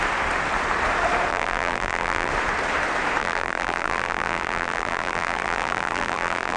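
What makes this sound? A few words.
applause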